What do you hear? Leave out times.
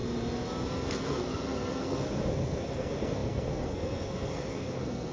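Yamaha YXZ1000R side-by-side's three-cylinder engine running steadily at around 25–30 mph, mixed with the rumble of tyres on a dirt and gravel trail.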